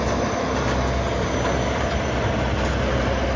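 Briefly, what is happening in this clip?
John Deere tractor's diesel engine running steadily as it pulls a manure spreader whose rear spreading mechanism throws out manure, a continuous low mechanical rumble.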